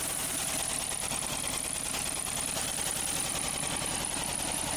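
1968 VW Beetle's air-cooled flat-four engine idling steadily with a miss: one cylinder is dead and it is running on three.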